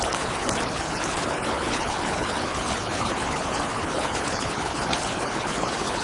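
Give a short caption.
Heavy rain falling steadily, with scattered sharp ticks of drops landing close by.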